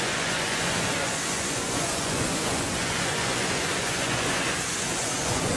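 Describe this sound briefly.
Steady din of a seed-packaging line's machinery: an even, hiss-like noise with a low hum underneath, unchanging throughout.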